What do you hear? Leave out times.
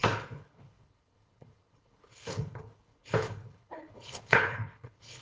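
Kitchen knife chopping fresh, crisp romanesco zucchini into dice on a wooden cutting board.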